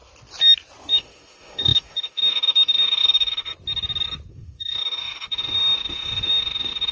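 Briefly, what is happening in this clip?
Garrett Pro Pointer pinpointer sounding its alert.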